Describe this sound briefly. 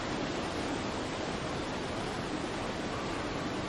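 Muddy floodwater rushing and churning over a sloping concrete embankment, a steady, loud wash of water noise.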